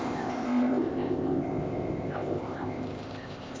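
Aston Martin Vantage's engine running as the car pulls away in city traffic: a low steady note that climbs slightly over the first second or so, then fades. Street voices and traffic noise continue around it, with a brief sharp knock near the end.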